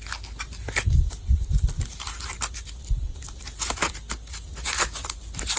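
A thin clear plastic mould flexing and crinkling as soft clay is peeled and pulled out of it, with irregular sharp crackles and clicks and a few soft low thumps in the first couple of seconds.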